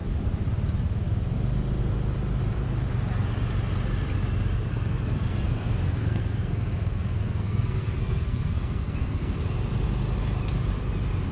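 Steady street traffic, with cars and motorcycles running by over a constant low engine rumble from the motorcycle close at hand.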